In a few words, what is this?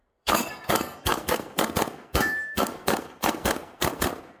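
gunshots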